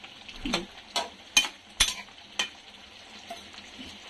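Metal spoon stirring a thick beef and jackfruit curry in a metal pot, clinking against the pot about five times in the first couple of seconds. After that only a faint simmering sizzle remains.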